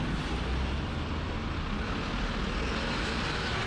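Diesel engine and tyres of a Mitsubishi Fuso heavy dump truck, running steadily as it pulls out and drives past close by.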